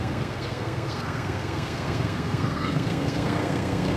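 A motor vehicle's engine running steadily as a low hum, with short high chirps over it.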